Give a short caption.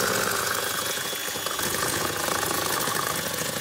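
Electric hand mixer running steadily, its beaters whisking eggs and butter in a stainless steel bowl into cake batter.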